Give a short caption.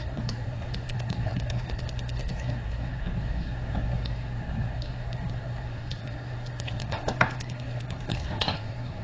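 Plastic parts of a BlackBerry Curve 8520 phone handled and pressed together by hand: irregular small clicks, taps and snaps of the keyboard, frame and housing pieces on a tabletop, a few of them louder, over a steady low hum.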